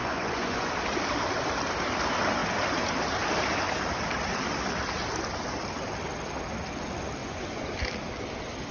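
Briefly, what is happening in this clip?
Fast-flowing floodwater rushing over rocks and around a concrete river crossing, a river running high after heavy flooding.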